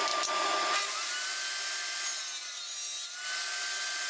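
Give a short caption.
Table saw running and ripping thin oak strips, its steady whine dipping briefly in pitch several times as the blade takes the cuts.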